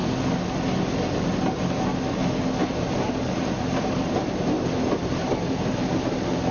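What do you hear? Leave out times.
Replica NZR Model T Ford railcar under way along the track, its engine running steadily as heard from inside the driver's cab.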